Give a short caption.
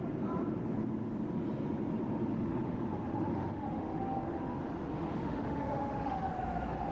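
Lisbon Metro train pulling into an underground station: a steady rumble of wheels on the rails.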